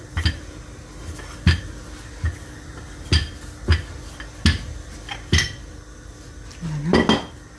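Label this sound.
rolling pin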